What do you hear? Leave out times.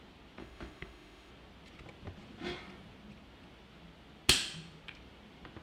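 18650 lithium cells being handled and set into a hard plastic battery pack case: scattered clicks and knocks of the cells against the plastic.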